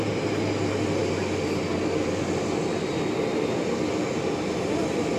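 Bombardier CRJ-200 regional jet's rear-mounted General Electric CF34 turbofans running at idle near the gate: a steady noise with a faint thin high whine over it.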